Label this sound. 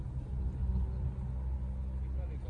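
vehicle engine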